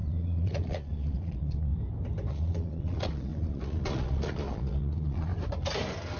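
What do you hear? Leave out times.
Black steel dog-park entry gates being pushed open and latched: several sharp metal clanks and clicks.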